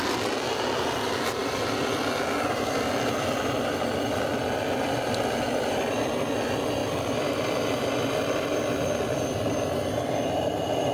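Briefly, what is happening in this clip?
Handheld gas torch on a fuel cartridge burning with a steady rushing noise as it scorches a wooden bench top.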